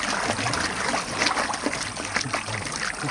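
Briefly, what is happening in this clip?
Water splashing around a wildebeest struggling in a river in a crocodile's grip.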